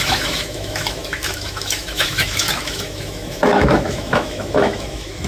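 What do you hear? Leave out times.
Kitchen tap running into a stainless steel sink while coconut pieces are rinsed by hand in a plastic tub, with irregular splashing and small knocks.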